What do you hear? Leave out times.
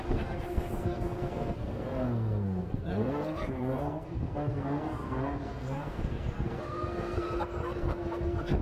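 Two drift cars, a Nissan 200SX and a BMW, sliding in tandem with their tyres squealing and skidding. Both engines rev hard.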